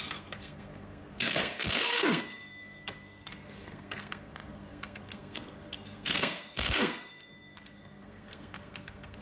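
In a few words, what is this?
power tool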